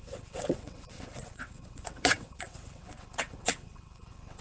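Cardboard box being folded shut and handled: a few scattered knocks and scrapes, the loudest about two seconds in.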